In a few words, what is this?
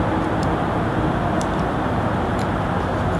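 knife parts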